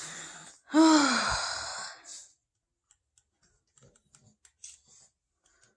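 A person's breath drawn in, then a loud sighing groan that falls in pitch, ending in a short breath out. Faint scattered clicks follow.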